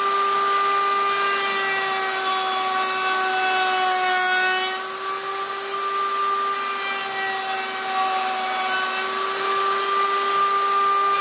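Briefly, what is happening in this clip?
A few light knocks and clicks.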